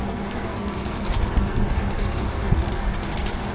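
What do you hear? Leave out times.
Plastic 3x3 Rubik's cube being turned by hand, its layers clicking and clattering in quick irregular runs as the faces are twisted through an algorithm.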